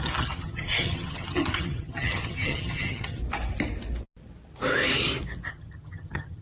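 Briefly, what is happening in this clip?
Cats crunching dry kibble from a bowl: faint, irregular crackly crunches.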